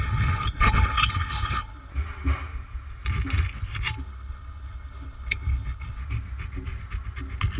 Around Alexanderplatz. China Imbiss - Because i was hungry..
Because i was hungry..
Berlin.., 5 February 2010, 00:14